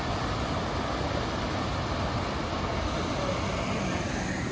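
White water of the Kivach waterfall rushing down its rock cascade: a steady, even rush without breaks.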